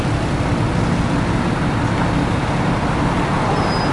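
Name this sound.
fire engine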